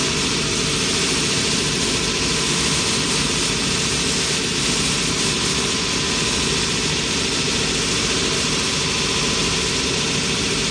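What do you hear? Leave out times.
Shoe finishing machine running steadily, its spinning abrasive sanding bob scouring down a leather patch on a leather brogue upper.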